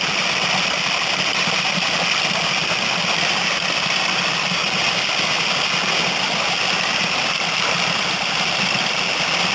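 Small waterfall splashing down a rock face onto stones: a steady rushing of water that comes up within the first half-second and cuts off suddenly at the end.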